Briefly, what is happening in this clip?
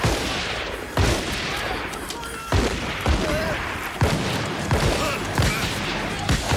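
Battle gunfire.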